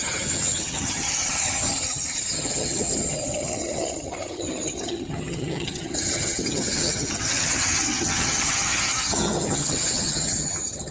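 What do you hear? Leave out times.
Comer 50 two-stroke racing go-kart engine running and revving up and down as the kart drives, its speed heavily restricted.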